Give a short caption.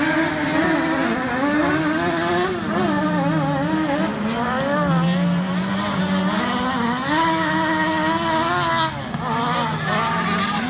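Autocross race cars running flat out on a dirt track. Several engines rev up and down through the gears, their pitch rising and falling over and over.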